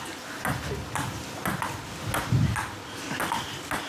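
Table tennis rally: the celluloid ball clicking off the bats and the table, about two hits a second in a steady back-and-forth.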